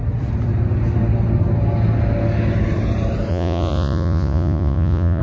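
A steady low engine drone that holds evenly throughout, with a few faint higher hums above it.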